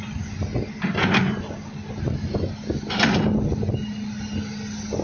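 Hitachi hydraulic excavator's diesel engine running steadily with a constant low hum, with a few short rushing noises every couple of seconds on top.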